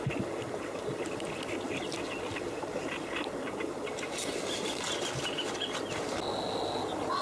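Soft rustling and small clicks of hands unhooking a small freshly caught fish, over a steady background hiss. A bird calls twice, briefly, near the end.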